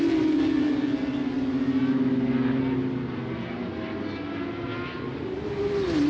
Scratchers Ln, West Kingsdown, Longfield, UK - British Superbikes 2005 ... 600 ...
British Superbikes 2005 ... 600 free practice one ... one point stereo mic to minidisk ...
26 March